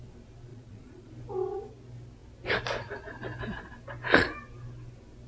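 A house cat calls briefly about one and a half seconds in, then makes louder, harsh, broken cries. These end in one sharp, loud sound.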